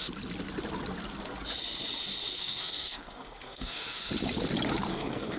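Scuba diver breathing through a regulator underwater: a hissing inhale ends just after the start, a second inhale hisses for about a second and a half from about two seconds in, and a gurgle of exhaled bubbles follows near the end.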